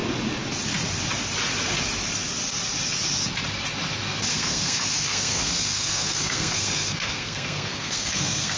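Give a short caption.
Coffee-bean packaging line running.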